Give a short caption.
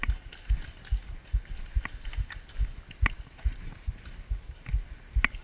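Paintball game heard from the player's own camera.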